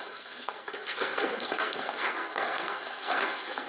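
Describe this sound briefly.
Cardboard packaging being handled.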